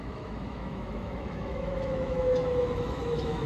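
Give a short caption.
Nancy's rubber-tyred Bombardier TVR guided tram running on the street in road mode under its trolley poles. A low rumble with a steady electric whine fades as one vehicle moves away.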